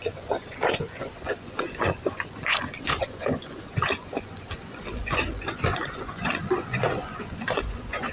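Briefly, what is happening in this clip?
Close-miked chewing of a mouthful of humba, soy-braised pork, and rice eaten by hand: a stream of soft, irregular clicks from the mouth, with a few louder bites.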